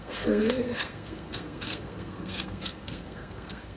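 A round hairbrush pulled through long hair, a series of quick swishes about two or three a second as tangles are brushed out.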